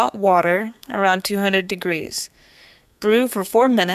Speech > Solo speech
How to Make the Perfect Cup of Coffee
A quick and easy voiceover guide for brewing the perfect cup of coffee. Perfect for lifestyle content, tutorials, or casual videos. Script: "Start with fresh, quality beans. Grind them just before brewing. Use clean, hot water — around 200 degrees. Brew for 4 minutes. Sip and enjoy perfection."
BrewTips, CoffeeLovers, CoffeeTime, HowTo, LifeSkills, PublicGuide, VoiceOver